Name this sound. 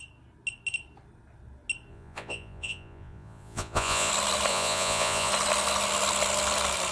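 toy motor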